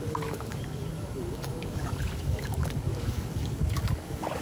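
Floodwater splashing and trickling, with a few short sharp clicks, over a low uneven rumble.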